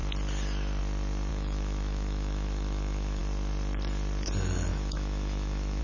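Steady electrical mains hum with its overtones, picked up by the recording, with a few faint mouse clicks.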